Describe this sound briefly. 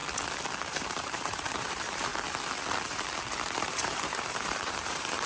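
Rain falling on an umbrella held just overhead: many small drops striking the fabric in a dense, steady stream.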